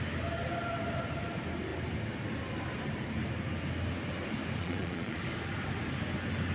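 Electric overhead crane hoist running during a load test with a concrete slab on the hook: a steady mechanical rumble with a low hum, and a faint brief whine about half a second in and again near the end.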